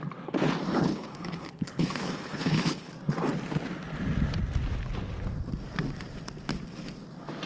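Wet plastic garbage bags rustling and crinkling as gloved hands handle them and poke holes in them, with several sharp snaps among the crackle.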